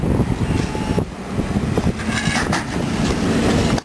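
Wind buffeting an outdoor camera microphone, an uneven low rumble, with a few light knocks over it.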